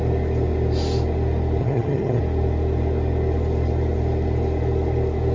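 A steady low hum with a brief hiss about a second in.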